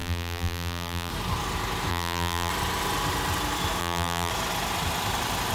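Engine of a parade float vehicle running steadily, a low rumble.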